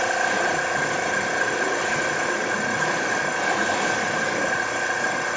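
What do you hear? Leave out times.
Eco Rinse machine's electric pump running with a steady whine while its hose wand sprays water onto the front of a car in a continuous hiss.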